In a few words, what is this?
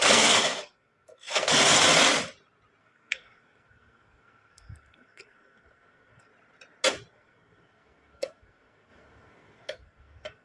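knitting machine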